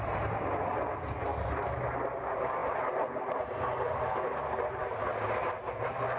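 F-16 fighter jet's single engine heard from the ground as the jet flies overhead: a loud, steady rumbling jet noise with no breaks.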